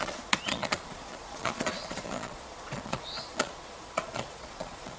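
Irregular clicks and knocks of plastic on plastic as the threaded nut of a tank connector is screwed up by hand from inside a plastic tub, the tub bumping as it is handled.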